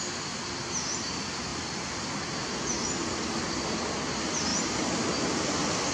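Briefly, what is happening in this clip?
Outdoor ambience.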